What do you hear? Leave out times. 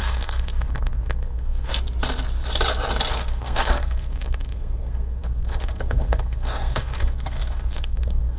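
Double-sided adhesive tape being pulled off its roll and pressed along a plastic laptop screen bezel, heard as irregular bursts of tearing and peeling noise over a steady low hum.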